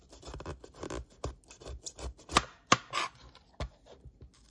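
Kitchen knife slicing a yellow bell pepper on a cutting board: irregular crisp cutting and scraping, with a few sharp knocks of the blade on the board, the loudest about two and a half and three seconds in.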